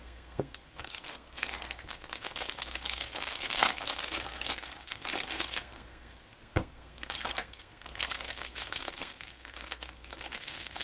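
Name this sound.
card pack wrapper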